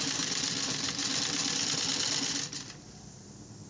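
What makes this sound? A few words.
sewing machine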